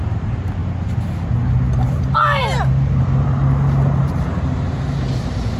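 A child's short karate shout (kiai), falling in pitch, about two seconds in, over a steady low hum of a vehicle engine.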